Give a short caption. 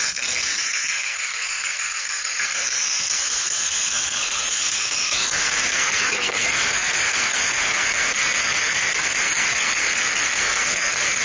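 Ghost box (spirit box) radio sweeping through stations.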